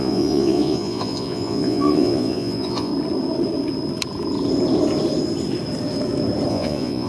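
Outdoor ambience: a steady, high-pitched insect whine holds throughout over a low background hum, with one sharp click about three and a half seconds in.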